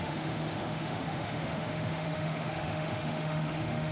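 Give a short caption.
Giant articulated mini loader's engine running steadily under load while its hydraulic flail mower attachment chops through tall weeds, with a steady hiss over the engine hum.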